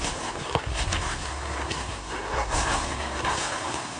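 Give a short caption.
Rustling and small clicks of a soft case and a plastic spare mask lens being handled and taken out.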